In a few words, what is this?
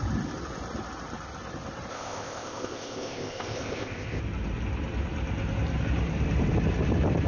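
outboard motor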